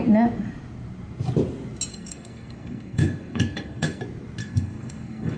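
Pliers clicking and clinking against brass lamp fittings as a nut is tightened onto the threaded rod: scattered sharp metallic clicks, the loudest about two and a half seconds in.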